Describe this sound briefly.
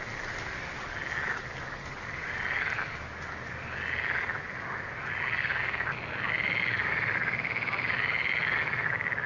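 Frogs croaking.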